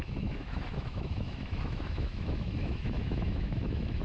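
Wind buffeting the microphone of a mountain bike rider's camera while riding down a dirt trail, with a steady low rumble from the tyres and frequent small knocks and rattles from the bike.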